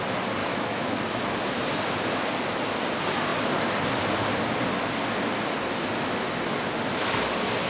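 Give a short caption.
Small waves breaking and washing up a sandy beach: a steady surf hiss with a gentle rise and fall.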